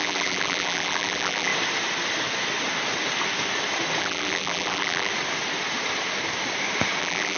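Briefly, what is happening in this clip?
Shallow mountain stream rushing over rocks: a steady rush of water.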